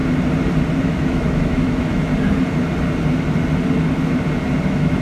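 Upper-deck cabin noise of an ADL/BYD battery-electric double-decker bus on the move: a steady low hum with road rumble underneath, and no diesel engine.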